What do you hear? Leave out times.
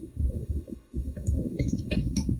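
Computer keyboard typing: a fast, irregular run of faint key clicks.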